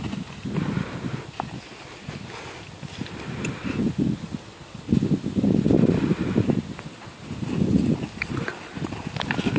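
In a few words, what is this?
horse hooves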